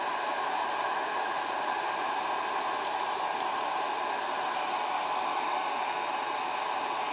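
Handheld electric heat gun blowing steadily, an even rush of air with a steady whirr from its fan.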